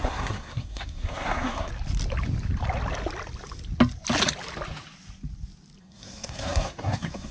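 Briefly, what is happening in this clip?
Shallow water sloshing and splashing in uneven swells as a person wades and sweeps a pair of long-handled scoop nets through it, with a sharp knock now and then.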